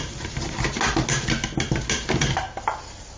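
Wooden spoon working thick choux paste (panade) in a stainless-steel saucepan: irregular soft knocks and scrapes, several a second, thinning out near the end.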